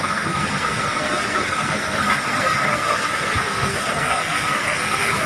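Water spilling from a stone fountain bowl into a shallow pool: a steady splashing rush, with a faint steady high hum underneath.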